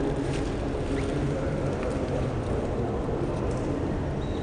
wiesbaden, kurhausplatz: kurhaus - the city, the country & me: foyer
visitors in the foyer topped by a 21 m high dome
the city, the country & me: may 6, 2016
Wiesbaden, Germany, 6 May 2016